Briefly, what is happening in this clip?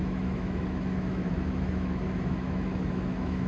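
A fan running steadily: an even hiss with a low motor hum underneath, unchanging throughout.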